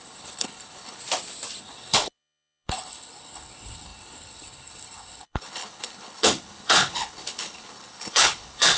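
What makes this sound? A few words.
machete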